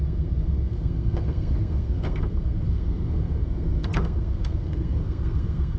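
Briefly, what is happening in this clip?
Steady low hum inside a stationary Saphir Odoriko electric train car.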